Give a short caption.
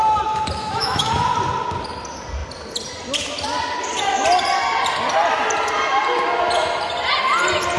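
People's voices in a large, echoing sports hall during a basketball game, with a basketball bouncing on the wooden court.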